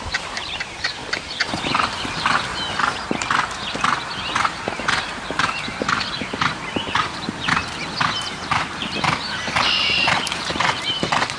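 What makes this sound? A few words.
horse hooves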